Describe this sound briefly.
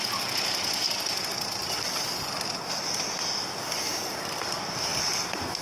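Bicycle riding noise.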